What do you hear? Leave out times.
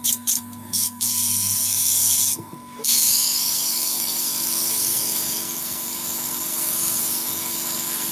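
Spraycraft SP50 suction-feed airbrush spraying grey paint freehand: a few short puffs of hiss.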